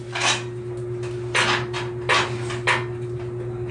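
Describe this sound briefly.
Scattered knocks and clicks of a metal sliding-window frame being handled and pressed into place.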